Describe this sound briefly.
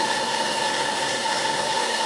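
A film projector running: a steady mechanical whir with a constant high whine over hiss. No race-car engines are heard.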